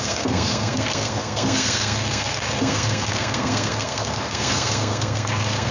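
Tomato-and-onion sauce sizzling and bubbling in a granite-coated nonstick pan while a silicone spatula stirs tomato paste through it, with soft scrapes and stirring noises. A steady low hum runs underneath.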